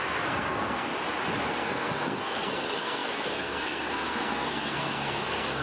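Steady rushing noise of road traffic, with a low engine drone growing louder over the last couple of seconds.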